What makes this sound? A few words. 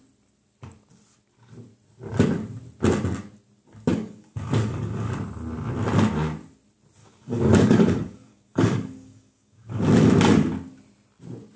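step stool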